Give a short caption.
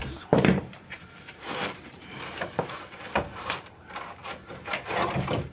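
Rusty lower control arm support bracket of a 2002 Chevrolet Trailblazer being worked out of its mounting, with irregular scraping and knocking of metal against metal.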